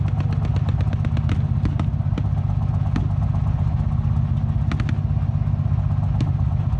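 Armoured vehicle's engine idling steadily with a deep, even hum, with scattered light clicks and clatter over it.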